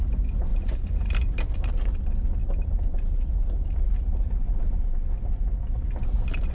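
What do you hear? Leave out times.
Cabin noise of a 2006 Nissan Armada driving on a rough gravel forest track. A steady low rumble of engine and tyres runs under frequent light rattles and clicks as the truck jolts over the bumps.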